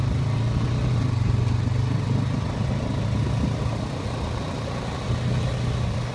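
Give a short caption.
An ATV engine running steadily with a low, even drone while the quad is ridden through grass.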